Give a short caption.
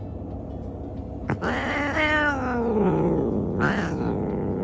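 Domestic cat yowling: a long, drawn-out call that falls in pitch.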